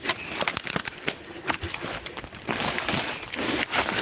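Footsteps crunching through dry leaf litter and twigs, with brush and branches rustling and snapping, in an irregular run of crackles as someone pushes fast through forest undergrowth.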